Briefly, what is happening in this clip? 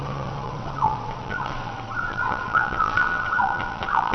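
Birds singing: short whistled notes that step and slide downward, repeated over and over.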